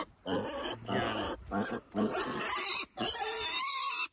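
Piglet squealing shrilly while being held and carried, in a rapid series of squeals with short breaks, the last one longer and loudest near the end.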